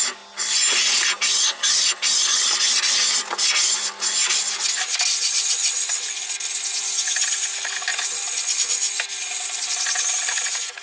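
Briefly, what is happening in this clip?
An iron parallel bar scraping back and forth over a metal surface plate with abrasive, lapping the plate flat; a gritty rasping rub.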